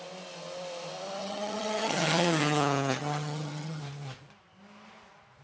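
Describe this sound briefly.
Rally cars, a Volvo 240 among them, driven hard on a gravel stage in several passes one after another.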